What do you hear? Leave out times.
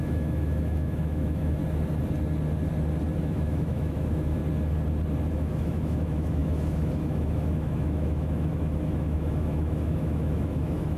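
Airbus A319 jet engines and airflow heard from inside the passenger cabin: a loud, steady drone with low hum tones.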